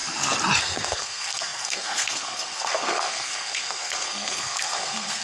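Stream water running steadily over the rocks, with scattered sharp clicks and light splashes of barefoot steps on wet mud and stone.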